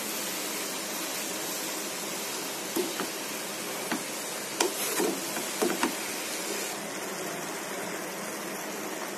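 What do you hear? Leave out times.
Amaranth leaves cooking in a nonstick pan with a steady soft sizzle, and a wooden spatula knocking and scraping against the pan now and then.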